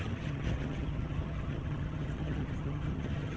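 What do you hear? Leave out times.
Steady loud wind rush over the microphone of a motorcycle at highway speed, with the engine and road noise underneath.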